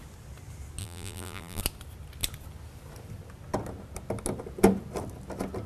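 Small irregular clicks and ticks of a precision screwdriver and insulated fork connectors being worked into an electric meter's screw terminal strip. The clicks are faint and scattered, bunching up in the second half, with the sharpest click about four and a half seconds in.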